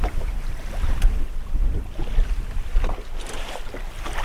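Wind buffeting the microphone in a steady low rumble, with choppy lake water slapping against the boat's hull.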